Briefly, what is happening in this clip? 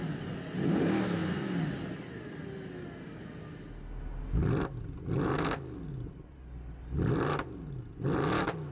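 Mercedes-Benz C63 AMG Edition 507's 6.2-litre naturally aspirated V8 being revved while standing still.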